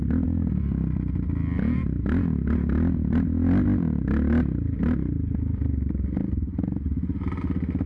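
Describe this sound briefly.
Yamaha Raptor 700 quad's single-cylinder four-stroke engine running under riding load, its revs rising and falling with the throttle. Frequent knocks and rattles come from the machine jolting over the rough trail.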